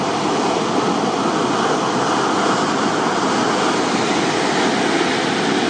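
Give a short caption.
Ocean surf breaking, a steady wash of noise with no separate crashes.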